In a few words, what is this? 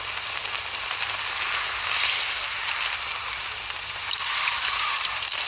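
ambience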